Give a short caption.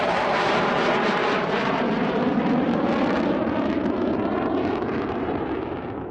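F-16C fighter jet passing with its afterburner lit.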